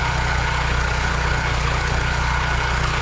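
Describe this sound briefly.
Small single-cylinder petrol engine of a hydraulic log splitter running steadily at a constant speed.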